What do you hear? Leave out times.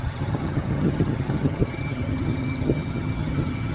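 Diesel-electric TasRail TR-class locomotives hauling a freight train up a grade toward the listener: a steady low engine rumble.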